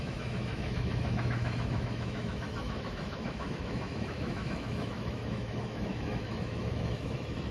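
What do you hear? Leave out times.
Passenger train hauled by Canadian Pacific 4-6-4 Royal Hudson steam locomotive 2816 rolling past close by, its wheels on the rails making a steady, loud rumble.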